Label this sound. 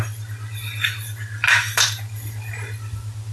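multitool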